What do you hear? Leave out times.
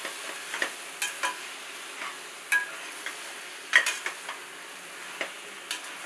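Spatula stirring marinated chicken pieces into onion masala frying in a metal pot: a steady sizzle with irregular scraping clicks and knocks of the spatula against the pot.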